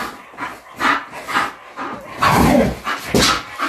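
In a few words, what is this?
dog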